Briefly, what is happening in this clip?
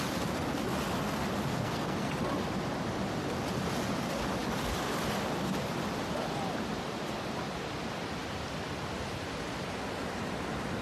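Small ocean waves washing and breaking near shore, with wind rushing over the microphone.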